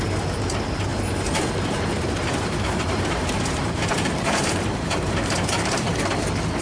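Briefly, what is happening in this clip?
Vehicle ride noise heard from on board: an engine running under a steady rumble of road noise, with scattered rattles.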